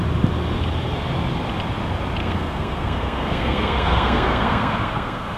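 Road traffic on a multi-lane boulevard: a steady hiss of tyres and engines with a low rumble, swelling about four seconds in as a car goes by close. Wind buffets the microphone.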